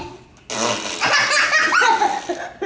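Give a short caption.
A woman and young children laughing hard in repeated bursts, set off by a baby's spluttering.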